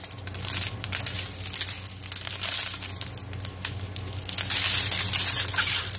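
Small plastic bags of square diamond-painting drills, taped together in strips, crinkling and rustling in irregular crackles as they are handled.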